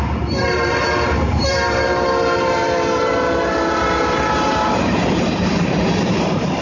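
Freight train locomotive's air horn sounding a chord of several tones, held for about five seconds with two brief dips near the start. The horn then stops, leaving the hopper cars' wheels rolling past on the rails.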